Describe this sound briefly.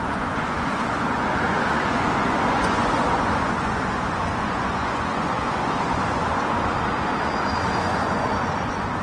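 Road traffic on a multi-lane city avenue.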